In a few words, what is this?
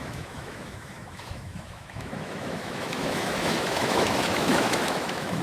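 ocean waves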